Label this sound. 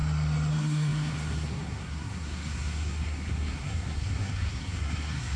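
car engine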